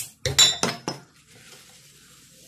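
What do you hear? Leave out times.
A metal bottle opener clinking against glass soda bottles as their crown caps are pried off one after another, several openings marked by a short hiss of escaping gas. Later comes a faint fizzing of the carbonated soda.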